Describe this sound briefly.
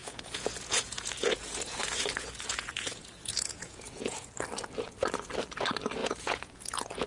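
Close-miked eating of a fried cream cheese ball: repeated crisp crunches from the fried shell and wet chewing.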